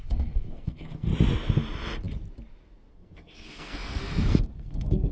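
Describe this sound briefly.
Latex balloon handled with a GoPro inside it: the rubber rubbing and bumping against the camera.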